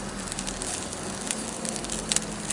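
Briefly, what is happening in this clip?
Wood campfire crackling and popping.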